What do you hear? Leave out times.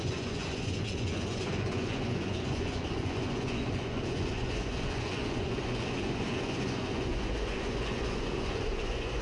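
Big Thunder Mountain Railroad mine-train roller coaster cars running along the track: a steady, loud rush of noise with a strong low rumble.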